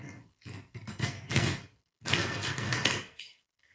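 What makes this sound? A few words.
plastic toy pieces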